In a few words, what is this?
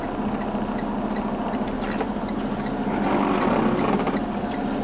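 truck engine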